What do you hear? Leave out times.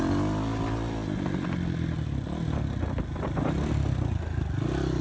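Dirt bike engine running while riding, revving up and down repeatedly, with gusts of wind noise on the bike-mounted microphone.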